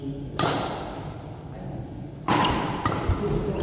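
Badminton rackets striking a shuttlecock in a rally, two sharp hits about two seconds apart, the second the louder, each echoing in the hall.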